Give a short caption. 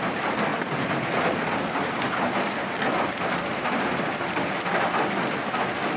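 Heavy hailstorm without rain: hailstones pelting the ground in a steady, dense clatter of countless small hits.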